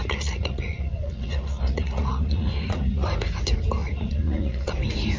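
A young woman whispering, over a steady low background noise.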